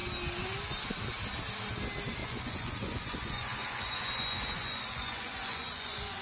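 Bosch GWS 600 angle grinder's motor running at full speed with the gear head open and the spindle removed, a steady high whine. It runs without any grinding or rattle, which shows the noise came from the broken spindle bearing and not from the motor.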